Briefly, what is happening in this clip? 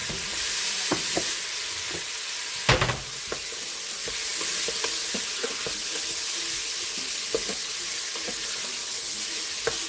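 Diced butternut squash, carrot, celery and onion sizzling in the stainless-steel inner pot of an Instant Pot on sauté, with a wooden spatula stirring and scraping them against the pot in scattered small clicks.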